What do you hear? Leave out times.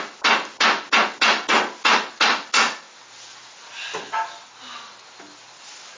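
Hammer blows on the unfinished pine slats of a wooden bunk-bed frame, struck in runs.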